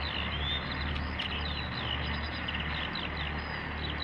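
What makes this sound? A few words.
chirps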